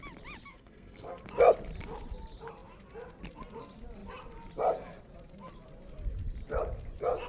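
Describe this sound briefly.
A dog barking repeatedly in short, irregular bursts throughout, with people's voices talking in the background.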